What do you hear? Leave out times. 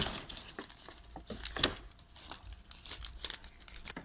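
A plastic carrier bag and a paper sandwich wrapper rustle and crinkle as they are handled and unwrapped.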